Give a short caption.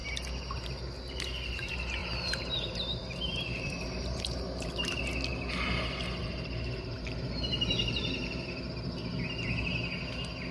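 Outdoor natural ambience of insects calling.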